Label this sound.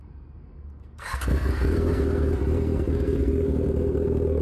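motorcycle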